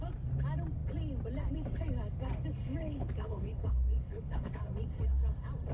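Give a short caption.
Car cabin noise while driving on a wet road: a steady low engine and tyre rumble.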